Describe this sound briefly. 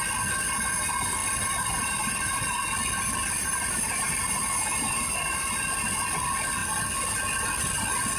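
Helicopter cabin noise in flight: a loud, steady low rumble from the rotor and engine, with several steady high-pitched whines laid over it.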